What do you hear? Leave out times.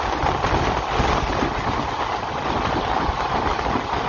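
Passenger train running along the line, heard from on board: a steady rumble of wheels on rails with scattered clicks over the rail joints and a steady high whine throughout.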